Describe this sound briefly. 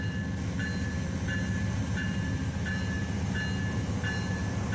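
Amtrak passenger train's diesel locomotive sounding its horn.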